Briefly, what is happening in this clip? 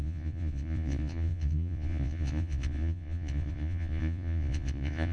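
Wind rushing over the microphone of a camera riding on a bicycle in motion: a steady low rumble, with frequent small clicks and rattles throughout.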